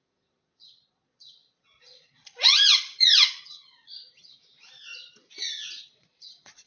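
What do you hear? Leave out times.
Indian ringneck parakeet (rose-ringed parakeet) calling: bursts of short, high-pitched squawks and chirps, some sliding up or down in pitch, with pauses between them.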